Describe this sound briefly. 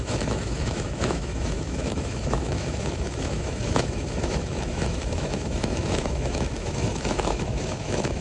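A 16 cm sparkler burning.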